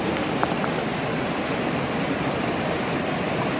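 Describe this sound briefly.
Fast-flowing river rushing over rocks: a steady, even rush of water.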